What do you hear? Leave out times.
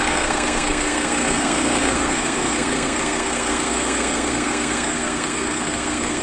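Woodland Mills HM122 portable bandsaw mill cutting a cedar log.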